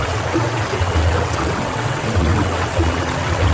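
Shallow mountain stream running steadily over stones, an even rush of water.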